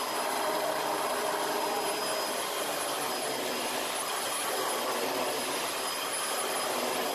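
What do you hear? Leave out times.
Dyson DC18 Slim upright vacuum cleaner running steadily, with the brush roll engaged.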